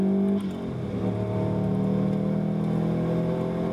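Car engine heard from inside the cabin, pulling hard with the revs climbing steadily; about half a second in the note drops sharply at a gear change, then climbs again in the next gear.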